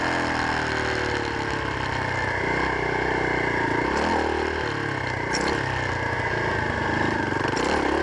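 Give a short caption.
Off-road vehicle engine running hard over a bumpy dirt trail, heard from on board, its revs rising and falling again and again.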